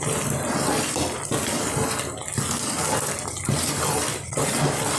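Jaggery syrup in oil bubbling and sizzling in an aluminium pot, close to its set, as powdered edible gum is poured in, with a few sharp clicks.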